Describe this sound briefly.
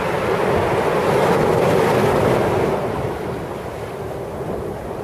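Small sea waves breaking and washing up the beach in a steady hiss of surf.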